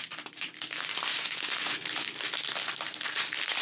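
A strip of thin, sealed clear plastic bags of diamond painting drills crinkling as it is handled, an irregular run of crackles.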